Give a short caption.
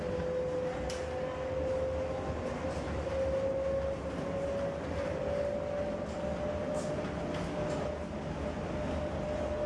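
Inside an SMRT APM 100 rubber-tyred light rail car running along its guideway: a steady motor whine over a low rumble, with a few sharp clicks.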